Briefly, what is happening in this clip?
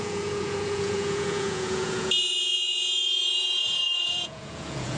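Zamyad pickup trucks running up a rocky grade, with a steady engine note.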